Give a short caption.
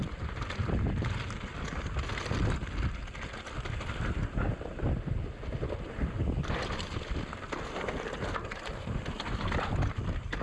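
Mountain bike descending a rocky trail at speed: wind rushing over the microphone, with the tyres rumbling over loose stones and the bike knocking and rattling on the bumps.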